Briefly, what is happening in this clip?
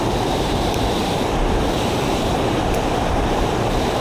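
Rushing water of creek rapids and a small waterfall, a steady roar that grows gradually louder.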